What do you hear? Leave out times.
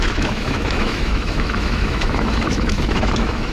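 Mountain bike riding fast down a dirt trail, heard from the bike-mounted action camera: wind rumbling on the microphone, tyres running over dirt and roots, and the bike knocking and rattling over bumps.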